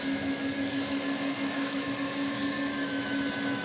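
The motors and propellers of a 450-size quadcopter hovering in position hold. It makes a steady hum with one strong low tone and fainter higher whining tones, the pitch holding even.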